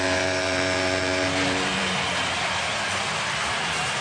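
Arena goal horn blaring steadily over crowd noise after a goal, cutting off about one and a half seconds in and leaving the crowd's din.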